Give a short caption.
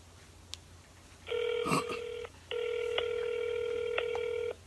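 Ringback tone of an outgoing call heard through a smartphone's loudspeaker.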